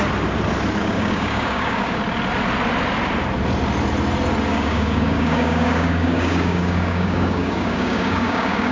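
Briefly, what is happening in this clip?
A steady stream of cars and a van driving past close by, engine and tyre noise swelling and fading with each vehicle.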